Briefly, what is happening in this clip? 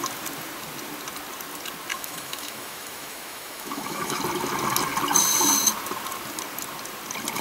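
A scuba diver breathing through a regulator underwater.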